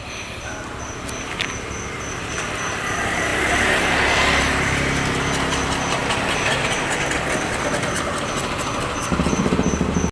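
A motor vehicle's engine running nearby: a steady low hum that grows louder over the first few seconds, then holds, and steps up again near the end. A faint high tone pulses a few times a second behind it.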